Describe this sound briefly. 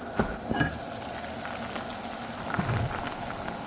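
Apple and red date tea boiling in a clay pot: a steady bubbling.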